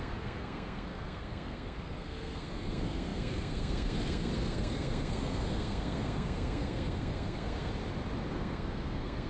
舊香蘭, Jiuxianglan, Taimali Township - At the beach
At the beach, Sound of the waves
Binaural recordings, Sony PCM D100+ Soundman OKM II